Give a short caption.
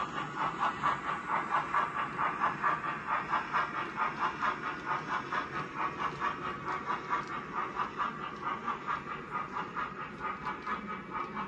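OO gauge model steam goods train running past.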